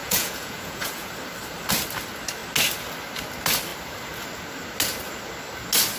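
A blade chopping on wood: six sharp chops at an uneven pace, roughly one a second.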